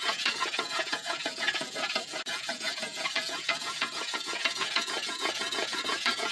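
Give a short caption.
A fine whetstone scraped back and forth along the curved steel blade of an egrek (oil-palm harvesting sickle), held flat to the edge: quick, uneven scraping strokes with sharp clicks throughout.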